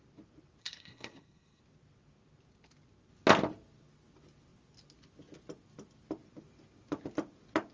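Hand-handling noises at a wooden workbench: a few small clicks, then one sharp clack as a pair of wire strippers is set down on the bench. A run of small clicks and rattles follows as a plastic wire nut is twisted onto twisted copper ground wires.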